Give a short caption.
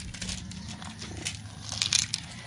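Dry kibble rattling and clattering in a plastic tub as it is shaken and poured into a plastic dish, in two bursts of rapid clicks.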